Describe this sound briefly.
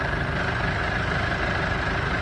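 Safari vehicle's engine idling steadily, a constant low rumble and hum.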